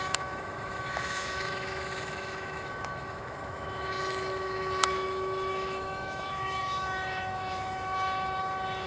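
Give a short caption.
Scratch-built model airplane's motor and propeller droning overhead at a steady pitch.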